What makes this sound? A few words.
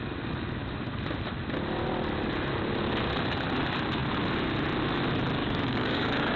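motorcycle engine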